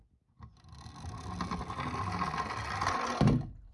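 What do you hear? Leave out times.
Plastic toy ambulances being handled in a cardboard box: two light clicks.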